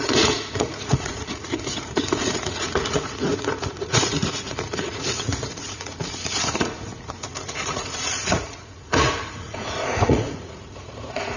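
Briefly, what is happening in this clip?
Cardboard display box and its clear plastic packaging being opened and handled by hand: irregular rustling and crinkling broken by sharp clicks and snaps.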